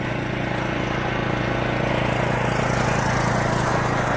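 Riding lawn mower's engine running steadily, getting a little louder about three seconds in.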